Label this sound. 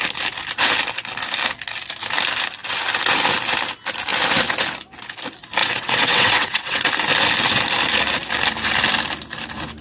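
plastic bag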